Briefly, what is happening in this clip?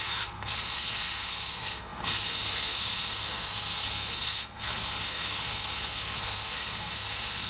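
CO2 laser cutting machine cutting 4 mm wood: a loud steady hiss of air blowing from the cutting head, broken by many brief gaps as the head moves between cuts.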